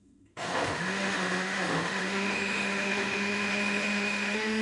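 Anex electric jug blender switching on about half a second in and running steadily at speed, its motor hum held level under a dense whirring noise as it blends a milky iced drink.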